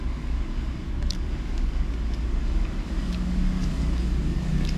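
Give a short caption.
Steady low rumble of road traffic.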